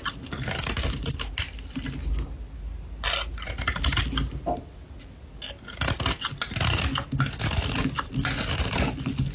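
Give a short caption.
A blade cutting through bars of dry soap: crisp crackling and scraping as the brittle soap gives way, in clusters of cuts with short pauses between them.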